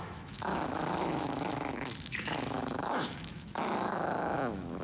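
Toy poodle puppy growling in play while tugging a stuffed toy: two drawn-out growls with a shorter one between them. A sharp click sounds right at the start.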